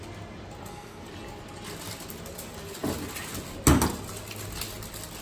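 Low, steady room background, then one sharp knock about four seconds in as a stemmed glass of gin and tonic with ice is set down on a stainless-steel counter.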